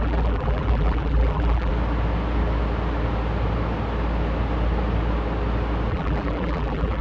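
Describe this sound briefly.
Box fan running on its low setting: a steady, unchanging rush of air over a deep low rumble, with a faint steady hum.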